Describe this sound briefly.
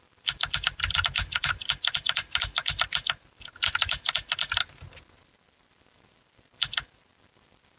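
Typing on a Redragon mechanical keyboard.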